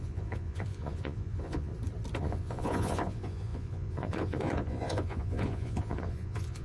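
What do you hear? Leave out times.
Irregular knocks, clicks and rustling from wiring being handled and routed inside a van, over a steady low rumble.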